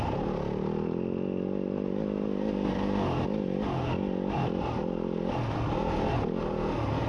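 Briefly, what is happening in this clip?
Yamaha off-road motorcycle engine being ridden, the revs rising and falling again and again as the throttle opens and closes.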